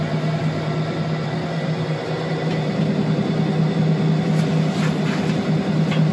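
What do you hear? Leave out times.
Wood lathe running with a large elm platter blank spinning outboard.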